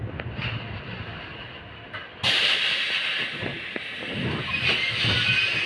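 LVS-86K tram slowing and coming to a stop, its low running noise fading, then a sudden loud hiss setting in about two seconds in and carrying on, with a few low knocks.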